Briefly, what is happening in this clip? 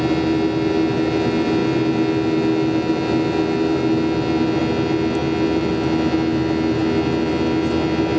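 Boeing 737-800's CFM56-7B turbofan engines heard from inside the cabin during the climb after takeoff.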